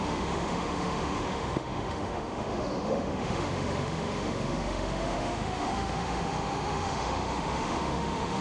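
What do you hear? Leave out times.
Go-kart engine heard onboard, revving up on the straights and dropping back through the corners in a repeated slow rise and fall of pitch, over a steady rush of wind and track noise.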